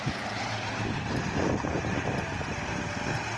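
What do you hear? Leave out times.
Heavy four-axle dump truck's diesel engine running steadily as the truck drives slowly over rough dirt ground.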